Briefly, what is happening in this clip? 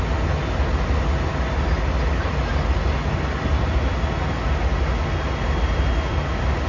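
Amtrak GE P42DC diesel-electric locomotive standing and running steadily: an even, deep diesel rumble from its V16 prime mover, with a faint steady whine above it.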